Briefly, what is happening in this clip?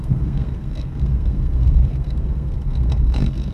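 Car driving on a wet, potholed street, heard through the dashcam inside the cabin: a steady low engine and tyre rumble.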